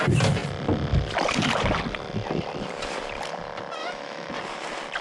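A hooked largemouth bass splashing at the water's surface beside the boat as it is landed by hand, several splashes in the first two seconds, then quieter lapping water.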